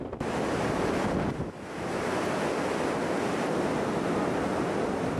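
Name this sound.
ocean surf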